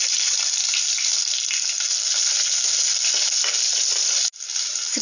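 Sliced shallots and garlic cloves sizzling loudly as they drop into hot oil in a clay pot, then stirred with a ladle. The sizzle cuts off suddenly about four and a half seconds in, and a fainter sizzle follows.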